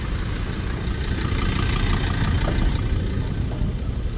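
Engine of a four-wheel-drive bogged in soft sand running steadily with a low rumble while it is pulled out.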